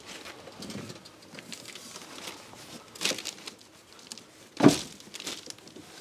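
Suspension parts being handled and moved: light knocks and rustling, with one loud clunk about five seconds in.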